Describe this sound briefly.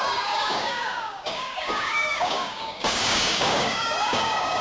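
Wrestling crowd shouting, yelling and cheering close by, many voices at once.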